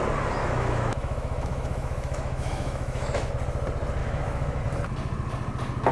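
Honda ADV 160 scooter's single-cylinder engine, at low speed and then settling to a steady idle about half a second in. A few sharp knocks come near the end.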